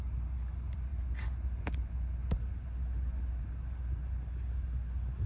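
Steady low rumble with three short, sharp clicks between about one and a half and two and a half seconds in.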